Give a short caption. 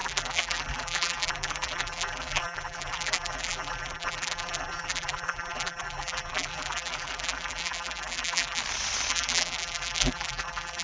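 Rain falling steadily.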